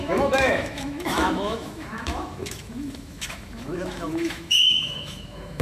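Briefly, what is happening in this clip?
An inflatable air volleyball being struck by hands during a rally.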